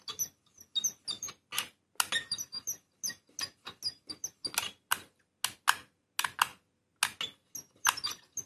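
Solder wire melting on a hot copper plate under a transformer soldering gun's tip, the rosin flux crackling and spitting: irregular sharp pops, about three a second, with small squeaky chirps.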